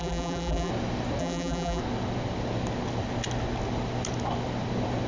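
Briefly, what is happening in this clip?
A table knife scraping inside a plastic peanut butter jar as it scoops out peanut butter.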